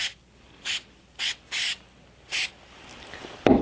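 Aerosol can of gun oil sprayed onto a rifle bolt in six short, separate spritzes, lubricating a dry, sticky factory-new bolt. A louder thump comes near the end.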